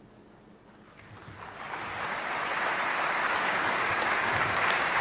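A large audience applauding. The clapping swells in over about a second, shortly after a quiet pause, then holds steady.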